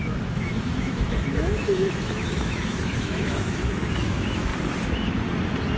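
Small birds chirping repeatedly in short high notes over a steady low rumble, with one brief wavering lower call about one and a half seconds in.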